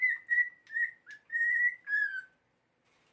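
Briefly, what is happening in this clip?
Cockatiel whistling in three phrases of quick, evenly repeated notes, separated by short pauses.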